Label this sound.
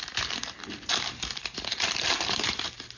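trading cards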